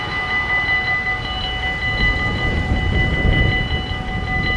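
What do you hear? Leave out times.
Level-crossing warning bells ringing steadily throughout, a fast repeated ringing on several tones.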